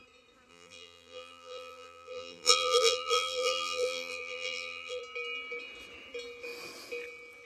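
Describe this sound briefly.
A cowbell on a cow's collar clanking irregularly as the cow moves its head, its tone ringing on between strikes.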